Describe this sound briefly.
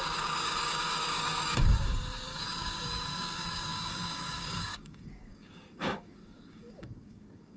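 Cordless drill running steadily as it bores a hole through a PVC pipe.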